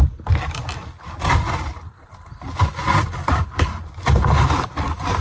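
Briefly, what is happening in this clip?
A knife cutting open a cardboard box: irregular scraping strokes and sharp knocks, with the cardboard flaps handled as the box is worked open.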